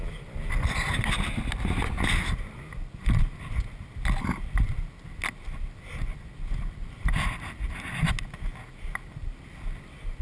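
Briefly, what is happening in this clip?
Enduro motorcycle riding a rough dirt trail, its engine muffled under wind on the microphone.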